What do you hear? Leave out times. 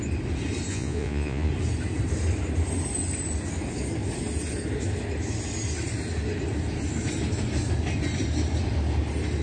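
Double-stack intermodal well cars rolling past close by: a steady, heavy rumble of steel wheels on rail, with a couple of brief high-pitched squeals.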